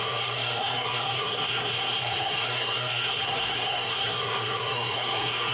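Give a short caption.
A motor-driven machine running steadily: a constant mechanical drone with a high whine on top.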